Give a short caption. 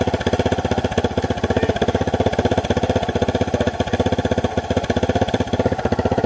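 Dirt bike engine idling steadily, close to the microphone.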